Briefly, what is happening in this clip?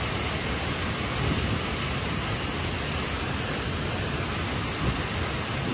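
Waterfall plunging into a rocky plunge pool, heard close up: a steady, loud rush of falling and splashing water.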